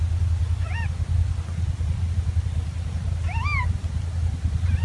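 Newborn kittens giving four short, high-pitched squeaky mews while nursing, the loudest about three and a half seconds in, over a low steady rumble.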